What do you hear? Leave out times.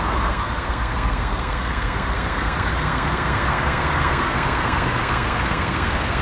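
City street traffic: motor vehicles running and passing with a continuous low rumble of engines and tyre noise.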